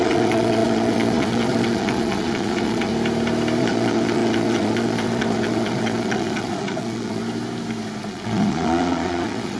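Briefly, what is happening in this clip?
Off-road SUV's engine running steadily under load as the vehicle crawls through deep mud, with a light rapid ticking.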